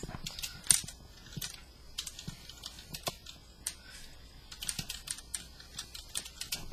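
Computer keyboard being typed on: quick, irregular key clicks, the sharpest one about a second in.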